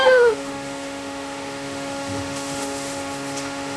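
A conch shell blown in a steady, loud tone over women's ululation. The conch drops in pitch and stops about half a second in, leaving a faint steady hum.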